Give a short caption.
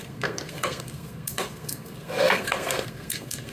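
Chopsticks knocking and scraping against a stainless steel pot as noodles are tossed and mixed.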